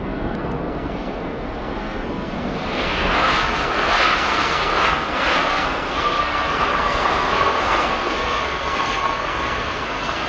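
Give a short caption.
Jet engines of a Boeing 737 MAX 9 (CFM LEAP-1B turbofans) as it lands.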